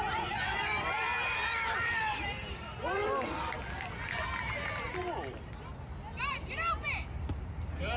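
Many voices calling and shouting over one another, with a string of short, high-pitched shouts near the end.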